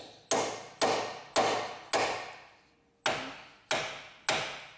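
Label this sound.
hammer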